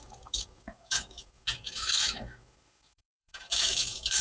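Dry seasoning rub sprinkled from gloved fingers onto a meatloaf on a sheet pan: soft, gritty rustling in short bursts, with a pause of about a second past the middle before it starts again.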